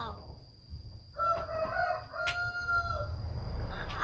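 A rooster crows once, starting about a second in and lasting about two seconds, with the last note falling away. A woman's short falling vocal sounds, like sighs, come just before and just after it.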